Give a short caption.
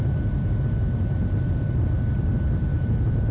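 Boeing 737-800's CFM56-7B turbofan engines at climb thrust just after takeoff, heard inside the cabin over the wing: a loud, steady deep rumble with a thin steady whine above it.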